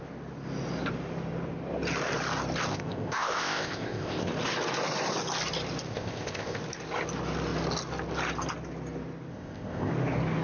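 Scraping, knocking and splashing as a boat's deck fish box lid is lifted and the box is handled, loudest in a run of bursts from about one and a half to five and a half seconds in. Under it the boat's engine hums steadily.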